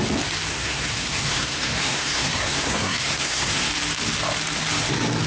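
Red kidney beans and chopped vegetables sizzling steadily in a frying pan while a spatula stirs through them, with a couple of soft knocks against the pan.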